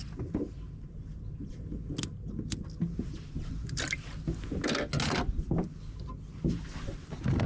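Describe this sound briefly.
Clatter and rustling of hands working a fish grip and scissors in several bursts, as a just-caught horse mackerel is bled by cutting its heart, over a steady low hum.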